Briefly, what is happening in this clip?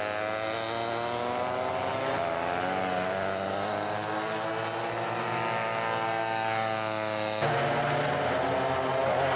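Vintage two-stroke rear-engine racing karts (McCulloch and West Bend engines) running flat out, several engines at once, their high buzzing pitch rising and falling as the karts accelerate and ease off for the corners.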